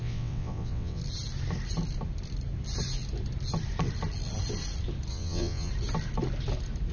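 Fishing reel ratcheting and clicking in short bursts, about one a second, as a hooked fish is played and reeled in.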